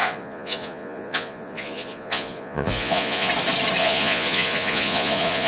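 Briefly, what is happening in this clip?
A few sharp clicks and crackles of eggshell as a hard-boiled egg is peeled by hand.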